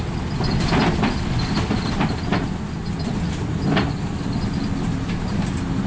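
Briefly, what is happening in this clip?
Route bus driving along, heard from inside the cabin at the front: engine running steadily with road noise.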